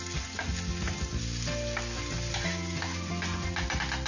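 Chopped onion sizzling as it drops into hot oil in a frying pan, with sharp clicks and taps from the knife pushing the onion off a wooden chopping board.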